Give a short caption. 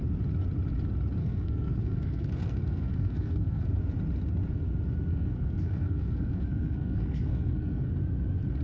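Boeing 787-10 jet engines at takeoff thrust, heard from inside the cabin during the takeoff roll: a loud steady roar with a thin whine climbing slowly in pitch as the airliner gathers speed down the runway.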